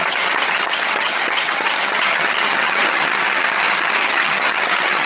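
Theatre audience applauding steadily, a dense patter of many hands with a few sharper single claps standing out.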